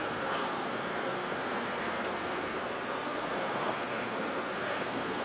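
Steady, even hiss of background noise at a constant level, with no distinct events.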